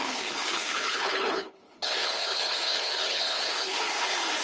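Electric drill with a 12 mm bit cutting through the steel bow deck of a narrowboat, enlarging a 10 mm hole. It stops about one and a half seconds in and starts again half a second later. The motor's pitch sinks as the bit bites: very slow going.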